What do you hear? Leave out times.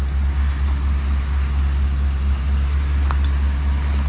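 Chevrolet 3500HD pickup truck's engine idling steadily with a low rumble.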